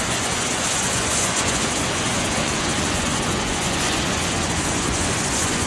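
Ocean surf breaking and churning around boulders on a rocky shore: a steady rushing noise with a deep rumble underneath.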